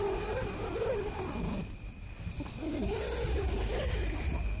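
Crickets chirping in a steady, evenly pulsing high trill, with faint low wavering sounds coming and going beneath it.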